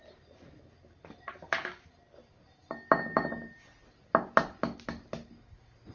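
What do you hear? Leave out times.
Dishes and utensils clinking and knocking together in short clusters, some strikes leaving a brief ringing tone.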